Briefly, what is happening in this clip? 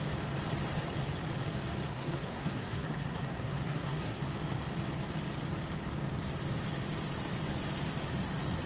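Yanmar YH6115 rice combine harvester working through the crop: its diesel engine and harvesting machinery make a steady low drone over a wide, even noise.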